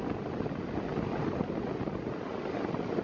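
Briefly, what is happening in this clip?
Six-blade Mondial 40 cm, 140 W electric fan running at maximum speed.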